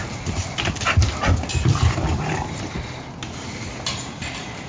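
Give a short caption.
Several puppies play-fighting, making dog noises and panting as they scuffle.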